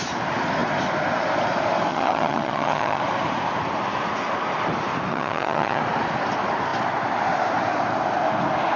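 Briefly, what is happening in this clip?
Heavy truck running close by: a steady, even noise that does not rise or fall.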